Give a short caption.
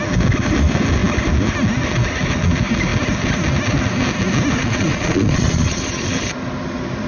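Fiber laser marking machine cutting a filigree pendant out of brass sheet.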